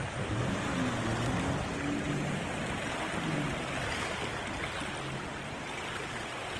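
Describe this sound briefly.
Wind and small waves washing on a pebble lakeshore, with the faint engine of a distant speeding boat whose pitch wavers.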